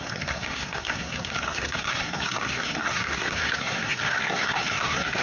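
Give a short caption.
Wontons frying in hot oil in a pan.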